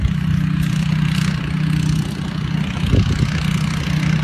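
A steady, low engine hum, like an engine idling, with a few dull thumps near the start and about three seconds in.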